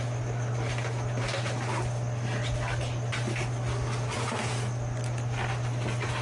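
Cardboard packaging being handled: a flat cardboard envelope slid and set down and a molded paper-pulp insert lifted out of a cardboard box, giving scattered scrapes and light knocks, the strongest about four and a half seconds in. A steady low hum runs underneath.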